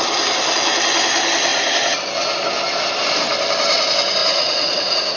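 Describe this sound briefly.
Band saw cutting a thick wooden board along a curved line: a steady rasping hiss of the blade running through the wood.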